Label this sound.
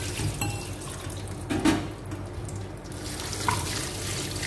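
water tap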